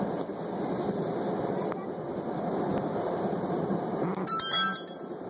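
New Jersey Transit passenger train running, a steady rumble heard from inside the car. About four and a half seconds in comes a brief, bright metallic clink with a short ring.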